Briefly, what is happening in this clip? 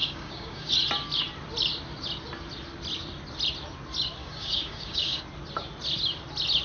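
Small creature chirping.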